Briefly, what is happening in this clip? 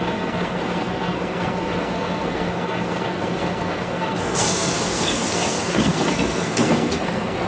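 Inside a city bus.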